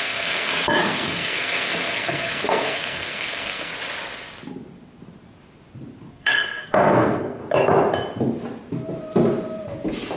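Food sizzling in a pan with a steady hiss, with a couple of light clinks of utensils against a dish; the sizzle cuts off suddenly just before halfway. After a short quiet, dishes are set down on a tabletop: a run of sharp knocks and ringing clinks of crockery and metal.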